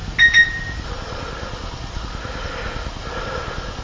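Two short ringing metallic clinks close together about half a second in, from small metal parts and pliers being handled by hand, then only a faint steady hum.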